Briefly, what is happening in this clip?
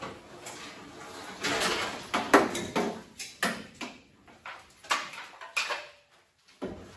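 Steel body shell of a Holden FE wagon turning on a homemade pipe-and-tube rotisserie: scraping, rattling and clunking of metal at the pivot and in the shell.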